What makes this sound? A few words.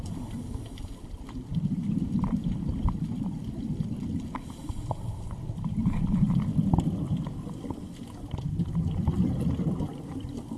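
scuba bubbles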